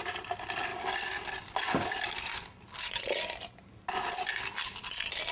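Ice cubes scooped with tongs from a metal ice bucket and dropped into a cocktail shaker, clinking and clattering in several bursts with a short pause about two and a half seconds in.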